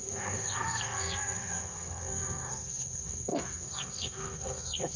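Rhode Island Red hens feeding: a drawn-out, low murmuring call in the first couple of seconds and short high chirps throughout. A single sharp knock comes about three and a half seconds in, over a steady high drone.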